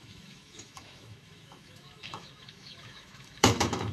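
A few light knocks, then one loud metallic clank about three and a half seconds in, from hands working on the parts of a stopped old 22 hp diesel engine.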